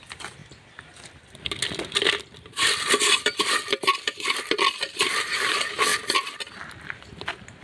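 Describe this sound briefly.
Whole dry spices (coriander seeds, dried red chillies, cinnamon, bay leaves) poured into a cooking vessel.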